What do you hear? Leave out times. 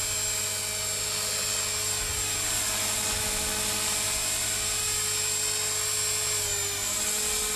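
Battery-powered KDS 450 Pro flybarless RC helicopter in flight: the steady high whine of its electric motor and rotor.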